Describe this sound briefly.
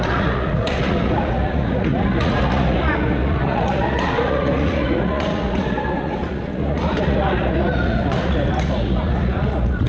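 Sharp, irregular smacks of badminton rackets hitting shuttlecocks on several courts, over steady overlapping chatter of many players in a large, echoing gym.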